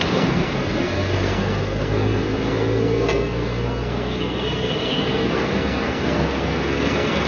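City street traffic: vehicle engines running with a steady low hum under a constant rush of road noise.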